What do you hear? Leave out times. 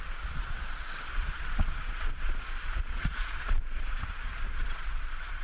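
Rushing river water through a small rapid, heard from a kayak's deck, with wind buffeting the microphone in gusts and occasional splashes.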